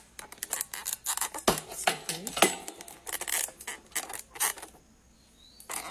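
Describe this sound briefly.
A busy run of clicks, knocks and scrapes close to the microphone: objects being handled and set back in place after something was knocked over.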